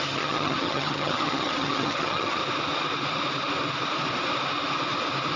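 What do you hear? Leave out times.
Loud, steady machinery drone with a constant whine in it and no break or change.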